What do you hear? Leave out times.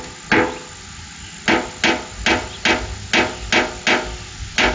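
A sealed steel drum collapsing under atmospheric pressure as the steam inside condenses. Its walls buckle inward in a string of sharp metallic pops and bangs, each with a short ring.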